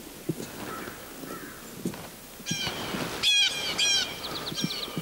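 Wild turkeys calling in the middle of the stretch: a few short, loud calls, the loudest about three and three and a half seconds in, followed by a quick run of ticks. A few soft low thumps come and go under them.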